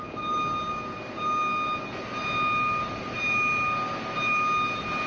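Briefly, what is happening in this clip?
Case IH Patriot self-propelled sprayer running as it creeps forward: steady engine and drive rumble.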